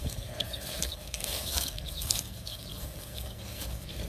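Bantam chicks peeping: many short, high, falling peeps, faint and scattered.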